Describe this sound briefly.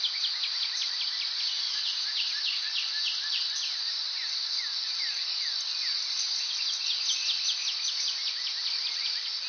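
Nature ambience: insects droning steadily at a high pitch, with many short chirping calls layered over the drone.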